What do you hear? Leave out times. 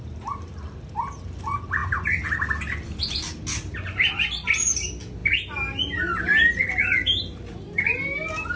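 Green leafbird (cucak hijau) calling: a varied, busy run of sharp chirps, squawks and sweeping whistled notes, with a low steady hum beneath.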